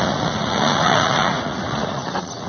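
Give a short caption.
Volcanic gas jetting out of a newly opened lava fissure with a steady rushing noise, like a blowtorch.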